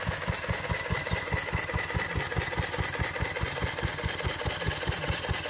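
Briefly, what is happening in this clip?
1945 Wolseley WD2 single-cylinder petrol stationary engine running steadily with an even, regular exhaust beat while it drives a Lister domestic water pump by belt.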